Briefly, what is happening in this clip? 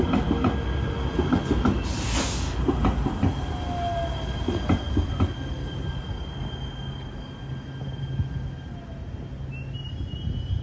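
Kinkisharyo P3010 light rail train pulling into a station, its wheels rattling and squealing on the rails as it passes close by and slows.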